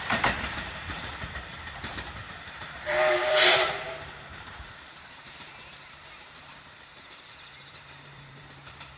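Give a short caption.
The D51-200, a 2-8-2 steam locomotive, passes hauling passenger coaches: the noise of locomotive and coaches on the rails builds, peaks as the train goes by and fades as it pulls away.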